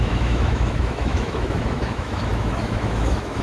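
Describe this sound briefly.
Steady low rumble of street traffic and construction-site machinery.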